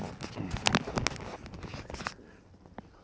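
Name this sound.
handling noise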